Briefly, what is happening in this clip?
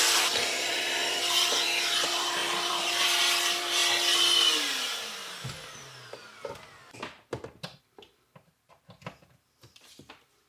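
Shop vacuum running with a steady whine.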